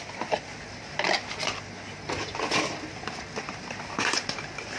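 Small cardboard box of an LED light bulb being handled and opened by hand: scattered papery rustles and sharp clicks of the card flaps, the loudest a little over a second in and again about four seconds in.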